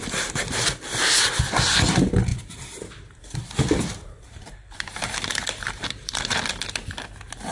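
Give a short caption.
Clear plastic zip bag crinkling and rustling as it is handled and opened to take out a coiled cable.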